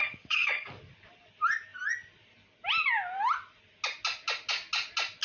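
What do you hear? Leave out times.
Male rose-ringed parakeet calling: a string of whistled calls gliding up and down in pitch.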